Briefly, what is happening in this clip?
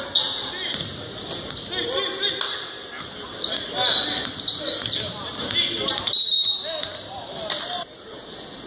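Basketball game in a gym: the ball bouncing as it is dribbled, shoes on the hardwood floor, and scattered voices of players and spectators, all echoing in the large hall.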